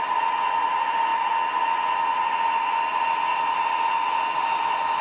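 O gauge model diesel locomotives running along three-rail track, their electric motors and gearing giving a loud, steady whine over a constant running noise.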